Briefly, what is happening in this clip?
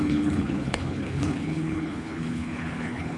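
Cat purring: a low, steady rumble that slowly fades, with a couple of faint clicks.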